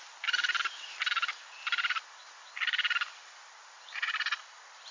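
An animal calling faintly: a series of six short rattling calls, each about a third of a second long, at uneven gaps of roughly half a second to a second, stopping a little before the end.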